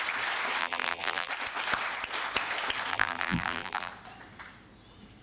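Audience applauding. The clapping thins into a few separate claps and dies away about four seconds in.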